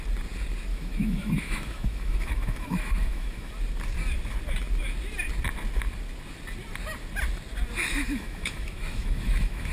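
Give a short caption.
Low, steady rumble of wind and movement on a head-mounted action camera's microphone as the wearer climbs a rope cargo net, with faint voices of other people in the distance.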